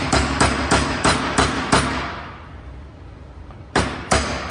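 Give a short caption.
Metal-on-metal hammer taps on the top of a transmission mainshaft's gear stack, seating a part on the shaft.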